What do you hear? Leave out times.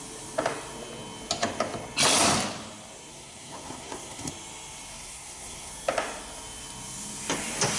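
Workshop disassembly noise in a van's engine bay: tool clicks and knocks, broken by about six short loud hissing bursts.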